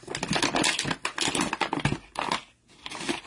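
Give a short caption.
Kraft-paper stand-up pouch being torn open at the top and handled: rapid crinkling and crackling of stiff paper.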